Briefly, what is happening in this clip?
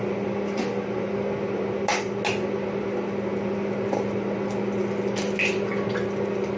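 Eggs being tapped and cracked against the rim of a bowl.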